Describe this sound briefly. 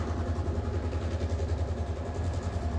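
South Shore Freight diesel locomotives running with a steady deep engine rumble as the train moves along the track.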